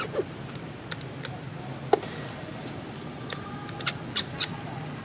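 Baby monkey squeaking: short, high chirps scattered through, with a quick run of three about three and a half seconds in.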